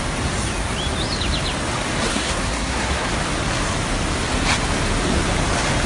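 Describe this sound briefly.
Brown floodwater rushing in a swollen river, a steady, even rush of noise.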